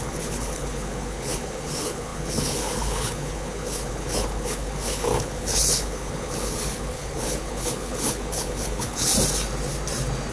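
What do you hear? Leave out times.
Pencil scratching faintly on drawing paper in many short, irregular sketching strokes.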